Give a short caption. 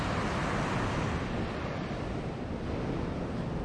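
Ocean surf breaking and washing up the beach, a continuous rush that swells and eases as the waves come in. Wind rumbles on the microphone underneath.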